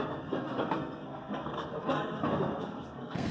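Heavy hail coming down, a dense irregular clatter of hailstones striking the ground and hard surfaces. Near the end the sound changes abruptly to a steadier rush of storm noise.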